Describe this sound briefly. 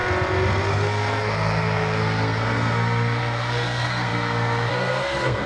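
Pro stock 4x4 pulling truck's engine blipped a few times.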